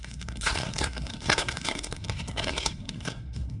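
A Topps Chrome baseball card pack wrapper being torn open and crinkled by hand: a dense run of crackling and tearing that stops just before the end.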